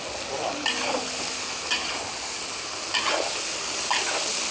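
Potatoes and vegetables sizzling in a large cast-iron cauldron while a long-handled metal spoon stirs them, scraping against the pot several times. The sizzle is quieter at first and grows louder about half a second in.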